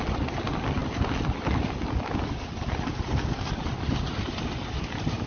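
Strong gusty wind blowing over the microphone, a low rumbling buffet that rises and falls, with surf breaking on the shore behind it.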